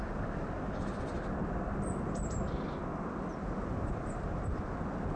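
Steady low outdoor rumble with small songbirds giving several faint, brief, high chirps: a pair near the start, a few around the middle, and a few more near the end.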